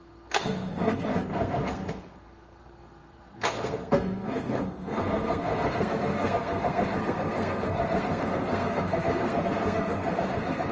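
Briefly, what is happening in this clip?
Scania V8 diesel being started for the first time after its swap into a Volvo FH12, the starter jumped by hand.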